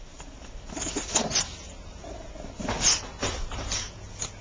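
Chihuahua worrying a large plush toy on a tile floor: irregular scuffles, rustles and claw taps, with a few short low growls.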